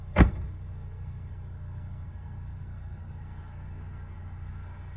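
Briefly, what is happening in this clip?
Volvo XC70's power tailgate closing.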